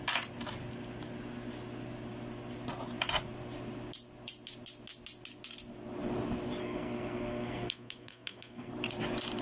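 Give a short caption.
Small plastic doll accessories handled on a table: a few separate light clicks.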